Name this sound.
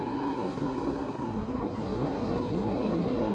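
truck engine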